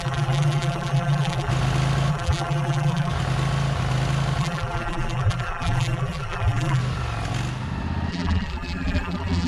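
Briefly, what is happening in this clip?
Riding mower's Briggs & Stratton Vanguard engine running steadily.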